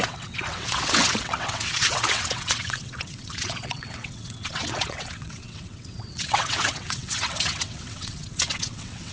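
Feet splashing and squelching through shallow water and soft mangrove mud, then irregular crackles and rustles as hands push in among mangrove shoots and roots to search for crabs.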